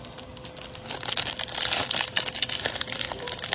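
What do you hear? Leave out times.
Crinkling of a foil-wrapped trading card pack being handled and torn open by hand, with one loudest sharp rip late on.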